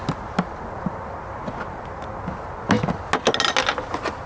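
A quick run of sharp plastic clicks and cracks, starting about three seconds in and lasting under two seconds, as the lid of a 5-gallon plastic bucket is worked loose.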